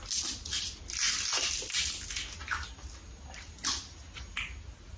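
Grilled catfish being torn apart by hand, its charred skin and flesh giving a run of short crisp crackles and soft tearing that die down after about four seconds.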